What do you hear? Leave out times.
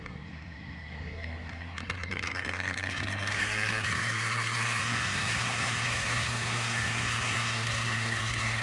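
Kawasaki Ninja ZX-12R's inline-four engine and wind rush heard from the bike at road speed.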